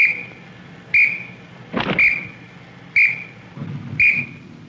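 Short blasts on a whistle, one pitch each, about one a second, keeping time for prisoners doing arm exercises in unison. A single sharp knock sounds about two seconds in.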